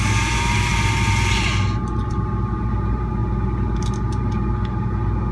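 Cordless electric screwdriver running for about two seconds, backing a screw out of an RC truck's chassis, its steady whine dropping as it stops; a few faint clicks follow.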